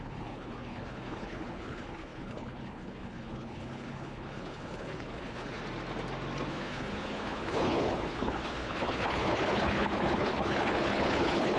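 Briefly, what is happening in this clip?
Ford Bronco's engine running low as it creeps along a trail.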